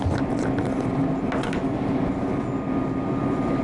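A few light clicks and taps of a spice jar and measuring spoon being handled in the first couple of seconds, over a steady low hum.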